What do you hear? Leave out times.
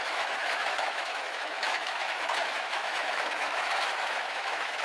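Rain shower falling on the roof of a 2017 Ram ProMaster high-top van, heard from inside the cabin: a steady hiss of rain with many small, sharp drop taps through it.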